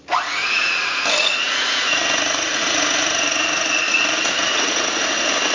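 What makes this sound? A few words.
hand mixer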